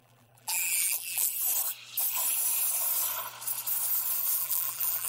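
Steam wand of a Valexia Duetto II dual-boiler espresso machine opened about half a second in, then hissing loudly and steadily as milk steaming begins.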